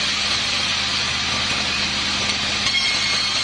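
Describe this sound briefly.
A 36-inch sawmill bandsaw running steadily, its motor humming and its blade sawing slabs of kapok (randu) wood into boards.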